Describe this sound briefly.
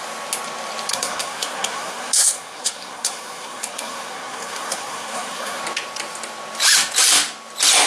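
Power drill driving screws through a brass hinge leaf into the edge of a wooden door.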